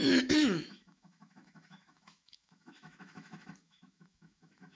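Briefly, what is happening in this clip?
A person clears their throat loudly.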